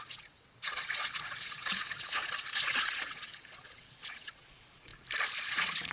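Hooked pike thrashing and leaping at the water's surface, splashing in bursts: a short splash at the start, a long stretch of splashing from about half a second in, and another burst near the end.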